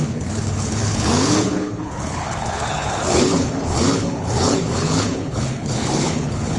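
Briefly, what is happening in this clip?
Monster truck engine revving hard, its pitch climbing and dropping again and again.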